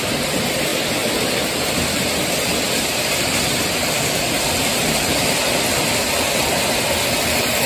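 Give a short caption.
Steady background hiss.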